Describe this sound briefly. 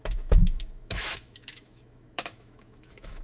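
Cardboard hobby boxes and baseball card packs being opened and handled: irregular rustling and tearing of cardboard and wrappers, with scattered clicks and knocks on the table.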